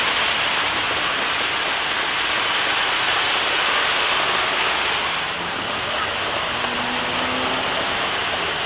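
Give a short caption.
Steady hiss of heavy rain and wet-road spray.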